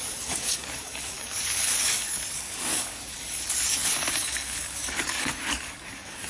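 Hands rustling and scraping through dry leaf litter, brush and soil while digging into the undergrowth, with a few sharp clicks, two of them close together near the end.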